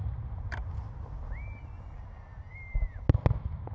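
Aerial fireworks bursting: a bang under a second in, then two sharp bangs close together a little after three seconds and a smaller pop just after, over a steady low rumble. Two short high whistles sound between the bangs.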